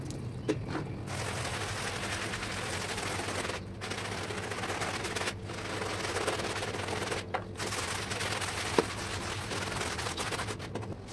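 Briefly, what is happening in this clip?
Pressure washer running.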